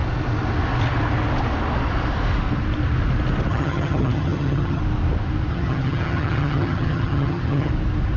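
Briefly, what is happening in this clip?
City street and traffic noise heard on the move: a loud steady low rumble under a steady hum.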